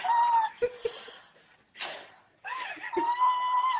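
A young woman's high-pitched squeals of joyful surprise, one at the start and a longer one about three seconds in, with gasping, laughing breaths between them.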